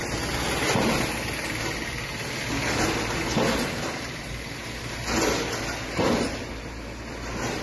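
Heavy excavator engines running with a steady rumble, broken by four sudden crashes, the first about half a second in and two close together near the three-quarter mark, as the machines strike the concrete structure in demolition.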